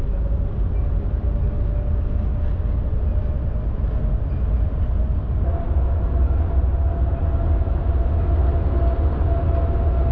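Riding inside a people-mover train car in motion: a steady running rumble with a motor whine that steps up in pitch about halfway through.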